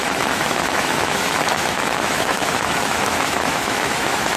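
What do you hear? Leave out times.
Steady rain falling: an even hiss dense with small, quick drop ticks that holds level throughout.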